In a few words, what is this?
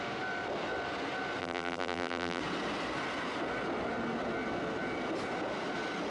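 level crossing bell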